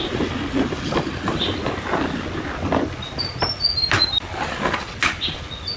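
Pen and wooden stick scraping and rubbing over a pine board as a circle is marked out, with two sharp taps about a second apart past the middle. Short high bird chirps come in twice.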